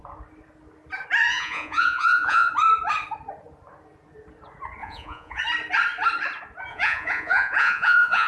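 Chow chow puppy yelping in two bouts of quick, high, slightly falling yips and whimpers, several a second, each bout lasting about three seconds.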